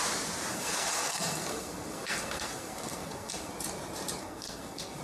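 Handling noises of a steel oil pan being held against the engine block and seated on its studs: a brief scrape and rustle at the start and again about a second in, then scattered small clicks and taps.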